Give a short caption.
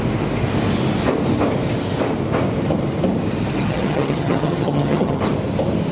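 Tobu 6050 series electric train passing close by, a steady rumble with its wheels clacking over rail joints at irregular intervals.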